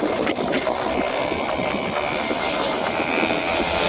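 Freight train rolling away on its rails, with its rear pushing locomotive, an EMD SD70ACe, running under power at the tail. A steady hum is overlaid by a couple of sharp clicks about half a second in.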